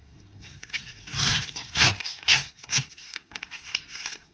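Paper being torn along the edge of a steel ruler, in a run of short, irregular rips starting about half a second in.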